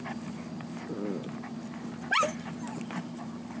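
Eight-week-old puppy giving one short, loud yelp that sweeps up in pitch a little over two seconds in, the cry of a pup nipped too hard while play-fighting with a littermate. A faint low growl comes about a second in.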